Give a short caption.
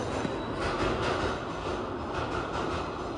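Subway train running on the tracks nearby: a loud, steady rumble with rapid clacks of wheels over rail joints, slowly fading.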